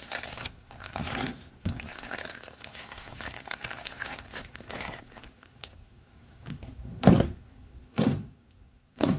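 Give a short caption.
Hands kneading, stretching and poking a thick slime with foam balls mixed in: wet squishing with many sharp clicks and pops in quick, irregular runs.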